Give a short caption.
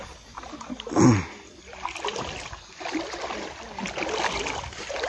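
Splashing through shallow, flowing water as someone wades.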